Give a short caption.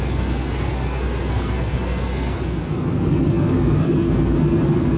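Boeing 757-200 cabin noise in flight: a steady drone of engines and airflow.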